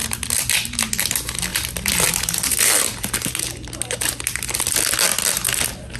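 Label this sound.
booster pack wrapper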